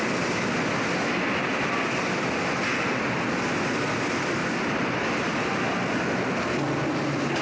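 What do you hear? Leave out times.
Steady industrial din of a locomotive repair shop floor: a constant rushing noise of machinery at work, even in level, with no distinct strikes or tones.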